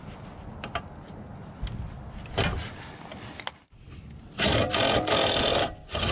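Cordless drill with a 3/8 socket running in several short bursts, spinning out the bolts that hold the carburetor to the engine block, after a single click about two and a half seconds in.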